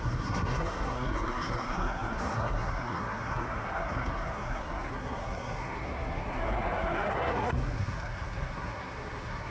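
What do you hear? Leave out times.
Road and wind noise from a moving car.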